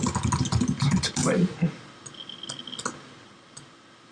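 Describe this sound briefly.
Computer keyboard typing.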